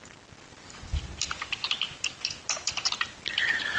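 Typing on a computer keyboard: a quick, uneven run of faint keystrokes that starts about a second in.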